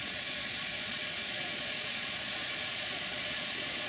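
Steady hiss of steam escaping from a live-steam model locomotive standing in steam.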